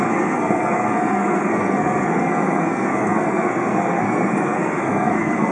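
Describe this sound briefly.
Cabin noise of a Boeing 777-200 taxiing: a steady rushing hum from the engines at taxi power, with a faint steady whine running through it.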